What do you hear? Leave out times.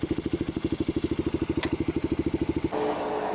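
Kawasaki KLX250SF's single-cylinder four-stroke engine running at low, steady revs.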